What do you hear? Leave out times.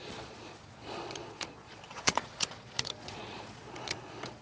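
Hand come-along ratchet cranked to stretch woven wire fencing: sharp metallic clicks, about a dozen, coming irregularly in small clusters as the fence is drawn tight.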